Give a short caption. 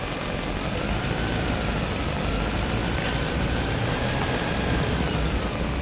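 A steady engine-like running sound: a low rumble with a thin whine above it that slowly rises and falls in pitch.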